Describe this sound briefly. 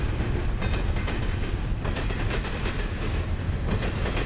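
Double-stack container well cars of a passing freight train rolling by: a steady rumble of steel wheels on rail.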